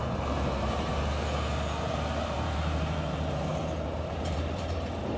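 Diesel engines of Peterbilt semi trucks hauling double side-dump trailers, running with a steady low drone as the rigs pass close by.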